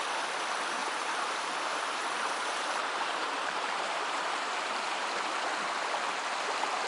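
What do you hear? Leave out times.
Partly frozen mountain brook running steadily, water rushing and splashing between shelves of ice.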